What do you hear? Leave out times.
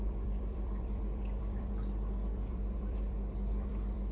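Reef aquarium running: a steady low hum from the tank's equipment under water trickling and dripping.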